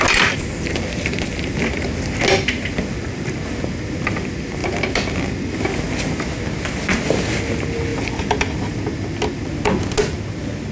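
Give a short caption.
Plastic breathing-circuit connectors and the temperature probe being handled and pushed together by gloved hands. There is a series of sharp clicks and knocks.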